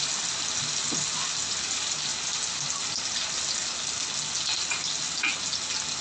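Sliced onions, garlic and tomatoes frying in oil in a nonstick wok: a steady low sizzle with a few scattered crackles.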